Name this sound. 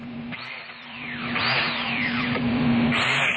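biscuit joiner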